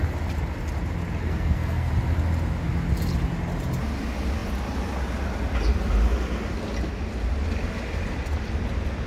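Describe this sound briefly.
Street traffic: cars driving past on the road around a square, a steady low engine and tyre rumble.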